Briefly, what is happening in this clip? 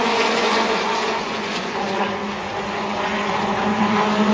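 Mini stock race cars racing around a paved oval, their engines rising and falling in pitch as they rev through the laps.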